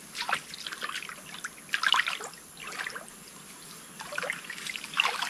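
Bare feet wading into shallow lagoon water: light, irregular splashes and trickling, in a few scattered clusters.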